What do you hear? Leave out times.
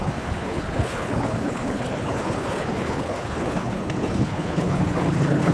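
Wind and choppy sea water rushing steadily.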